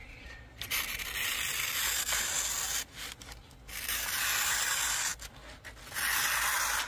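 Böker TechTool 1 pocket knife's 12C27 steel blade slicing through a sheet of printer paper, in several strokes of a second or two each with short pauses between.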